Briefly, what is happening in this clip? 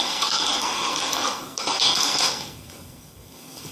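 Small electric motor spinning the propeller of a remote-controlled plastic-bottle raft, churning the bathtub water.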